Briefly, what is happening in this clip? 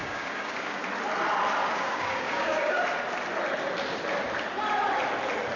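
Spectators and coaches clapping and calling out, applauding a judo win.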